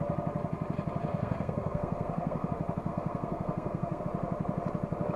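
Small boat engine running at a steady speed with an even, rapid putter as the boat moves along the river.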